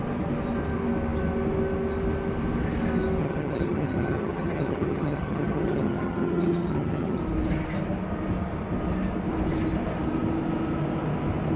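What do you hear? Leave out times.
Mercedes-Benz O405G articulated bus's diesel engine running under way.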